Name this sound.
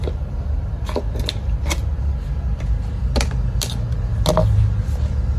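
clicks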